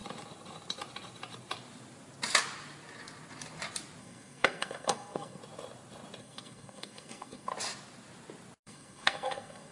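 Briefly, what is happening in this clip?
Scattered small metallic clicks and taps as the screws of a Harley-Davidson derby cover are started and turned in by hand with a small hex-bit driver.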